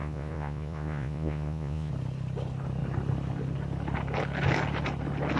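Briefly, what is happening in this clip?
Motorbike engine running steadily under way, a low even hum.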